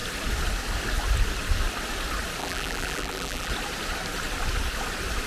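Steady rushing hiss of a mountain stream or waterfall nearby, with irregular low thumps underneath.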